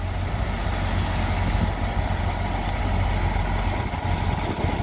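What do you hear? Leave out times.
Semi truck's diesel engine idling with a steady low hum.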